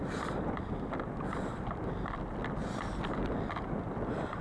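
Bicycle pulled along a dirt forest trail by a running dog: steady rolling and wind noise on the microphone, with frequent small irregular clicks and rattles.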